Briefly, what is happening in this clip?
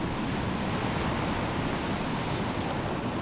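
Ocean surf breaking on a sandy beach: a steady, even rush of waves, with wind rumbling on the microphone.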